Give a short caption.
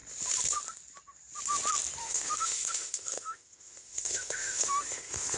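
Dry grass and weed stems rustling, crackling and snapping as someone pushes through tall vegetation, in uneven bursts.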